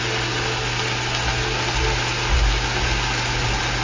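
Sliced mushrooms frying in a small saucepan: a steady, soft sizzle.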